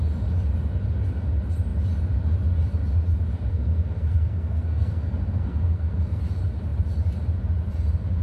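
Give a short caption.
A Union Pacific manifest freight train's cars rolling past in a steady low rumble.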